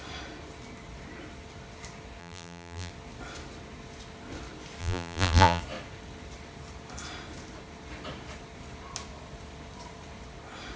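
Soft clicks and scrapes of a metal fork and fingertips peeling skin off hot boiled potatoes on a countertop, with two louder knocks about five and a half seconds in. A faint steady hum lies underneath.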